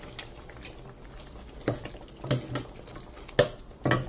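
Thick paneer butter masala gravy simmering in a stainless steel pan, with bubbles bursting in irregular soft plops. A steel ladle stirs through the gravy near the end.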